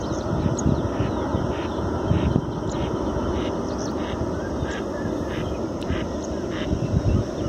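Ducks quacking in a regular series, about three calls every two seconds, over a steady low background noise.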